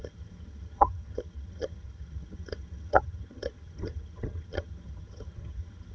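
Irregular muffled knocks and low thumps, about one or two a second, heard through a camera under water; the loudest come about a second in, and again around three and four and a half seconds in.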